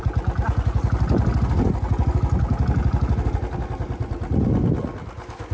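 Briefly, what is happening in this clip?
Royal Enfield Bullet's single-cylinder engine running under way on a rough dirt track, with a steady, rapid exhaust beat.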